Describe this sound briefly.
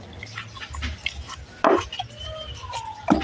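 Pulp-covered cacao beans being pulled from a split pod by hand and dropped into a plastic bowl: a few scattered wet plops and sharp knocks.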